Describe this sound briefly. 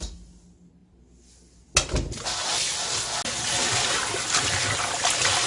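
A few faint knife clicks.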